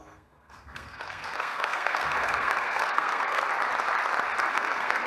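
Audience applauding in a theatre hall: the clapping begins about a second in and quickly builds to steady applause.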